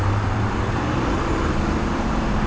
Robin singing near River Rother in Chesterfield
Sound of a Robin singing in a tree near the river Rother in Chesterfield
Derbyshire, UK